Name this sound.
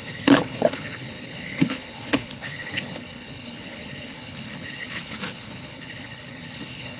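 insect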